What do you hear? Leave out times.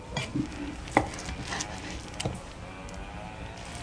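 Kitchen knife cutting on a wooden cutting board: slicing homemade bread.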